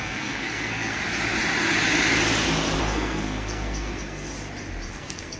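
A car driving past on the street, its engine and tyre noise swelling to a peak about two and a half seconds in, then fading away.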